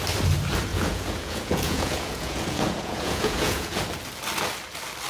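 Plastic rustling and crinkling, with irregular crackles, as hands dig through a plastic shipping bag and pull out a plastic-wrapped item.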